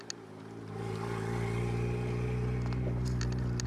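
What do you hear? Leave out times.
Toyota 1JZ-GTE twin-turbo straight-six in a BMW E46, heard from inside the cabin.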